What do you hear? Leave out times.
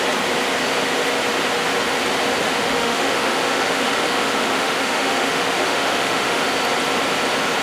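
1994 Mazak SQT-10M CNC turning center running under power: a steady hum with several held tones.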